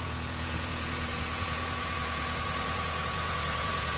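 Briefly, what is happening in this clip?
Case 1840 skid steer's four-cylinder diesel engine idling steadily.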